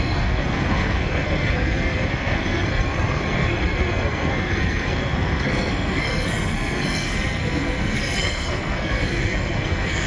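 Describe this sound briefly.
Freight train wagons, container flats and empty log wagons, rolling steadily past on the rails, with a continuous rumble of wheels and high-pitched metallic wheel squeal that rises and fades over the passing cars.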